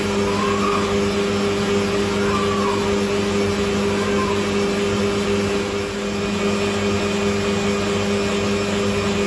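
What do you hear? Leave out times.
An electric kitchen appliance runs with a steady, even hum.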